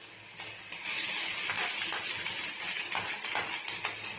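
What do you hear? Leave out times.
Metal spoon scraping and knocking against a kadai while stirring chopped onions frying in oil, with a sizzle underneath.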